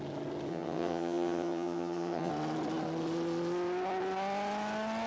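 Superbike racing motorcycle engine heard from on board under hard acceleration, with wind rush. Its note climbs slowly in pitch, dips once about two seconds in, then climbs again.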